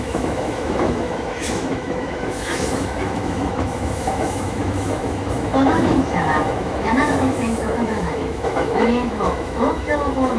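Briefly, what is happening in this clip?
Yamanote Line electric commuter train running between stations, heard from just behind the driver's cab: continuous rumble and clatter of the wheels on the rails, with squealing from the wheels on the curves.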